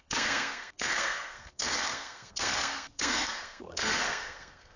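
Pneumatic brad nailer firing six times, about one shot every three-quarters of a second, driving brad nails into a wooden jamb extension. Each shot is a sharp crack that trails off over about half a second.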